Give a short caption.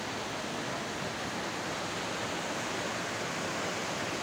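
Canyon stream rushing over rocks in a steady roar of water, with a cascade pouring into a rocky pool.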